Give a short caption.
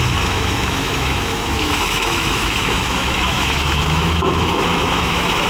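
Komatsu PC2000 hydraulic excavator's diesel engine running steadily as it dumps a bucketload of coal into a Cat 777E dump truck.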